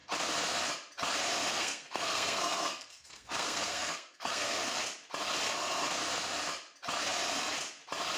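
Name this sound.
airsoft gun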